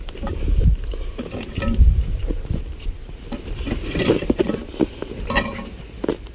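Scrambling on rock: irregular scrapes and knocks of hands and boots on the rock, with light clinks of metal climbing gear, over a low rumble of wind on the microphone.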